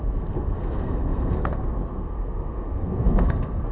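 1977 Jeep Cherokee driving on a gravel road: a steady low engine and road rumble, with a few short clicks or rattles about two seconds in and again near three and a half seconds.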